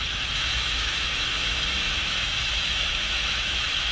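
Riding noise on a BMW R18 cruiser moving in traffic, picked up by a helmet-mounted camera: steady wind rush on the microphone over the low rumble of its 1,802 cc boxer twin.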